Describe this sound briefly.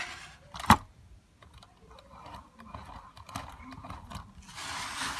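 Irregular small clicks, taps and scrapes from a toy steam engine's metal parts being handled.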